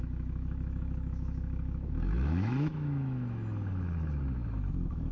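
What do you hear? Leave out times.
Audi RS3's turbocharged five-cylinder engine, stationary, revved repeatedly through an upgraded sports exhaust, each blip rising sharply and falling back to idle.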